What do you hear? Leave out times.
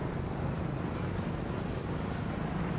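Steady road traffic noise from a busy city street, with vehicles running past continuously.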